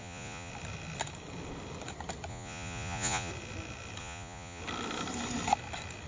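Whitetail bucks sparring, their antlers clicking and clacking together in a few scattered sharp knocks, the loudest about three seconds in.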